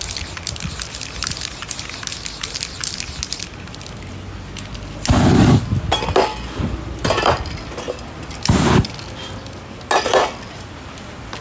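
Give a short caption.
Aerosol spray-paint cans hissing in long sprays, with sharp metallic clinks and knocks as cans are handled and set down.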